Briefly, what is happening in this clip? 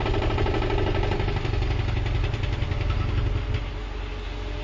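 Guardrail pile driver with a built-in air compressor.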